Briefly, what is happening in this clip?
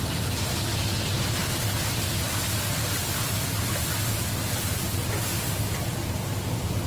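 Blended chili, shallot and garlic paste sizzling as it fries in hot oil in a stainless steel wok, stirred with a metal spatula.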